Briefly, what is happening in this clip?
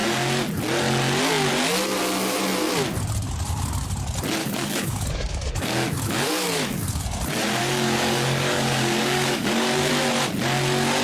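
Monster truck's supercharged V8 engine revving hard. Its pitch climbs and drops again and again as the throttle is worked.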